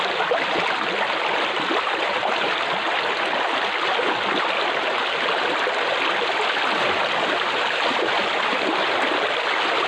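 Fast water rushing steadily down a narrow concrete aqueduct channel, with a few faint splashes from someone wading through it.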